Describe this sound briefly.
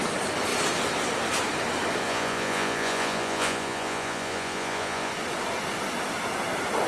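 Freight train of container wagons hauled by a Siemens Vectron electric locomotive rolling past close by, growing louder as the locomotive arrives.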